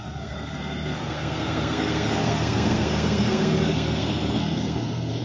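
Heavily loaded multi-axle truck driving past close by, its diesel engine running steadily over tyre noise on the asphalt. The sound swells as it approaches, is loudest about three to four seconds in as it passes alongside, then fades as it moves away.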